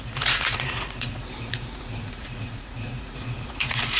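A few faint crinkles and clicks of small plastic bags of diamond-painting drills being handled, over a low steady hum.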